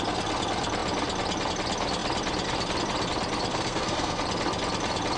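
Small Chinese bench drill press running steadily with an eighth-inch bit in the chuck, its motor and belt giving an even mechanical noise.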